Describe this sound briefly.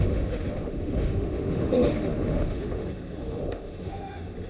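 Downhill mountain bike descending fast on a dirt track, heard from a helmet camera.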